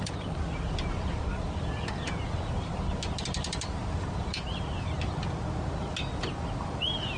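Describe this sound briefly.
Hand ratchet clicking as water pump bolts are tightened.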